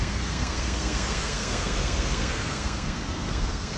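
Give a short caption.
Rainy city street ambience: a steady hiss of rain and vehicle tyres on wet roads.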